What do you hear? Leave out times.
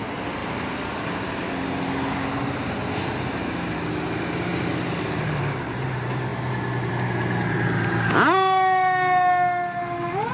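Fire engine's diesel engine running and growing louder as the truck pulls out and drives past.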